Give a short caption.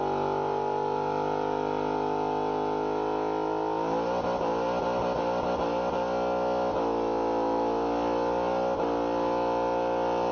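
Ford Mustang GT's 5.0 V8 held at high revs in a burnout, the rear tyres spinning.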